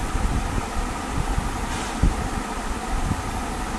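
Steady low rumble of background noise picked up by the microphone, with one soft thump a little over two seconds in.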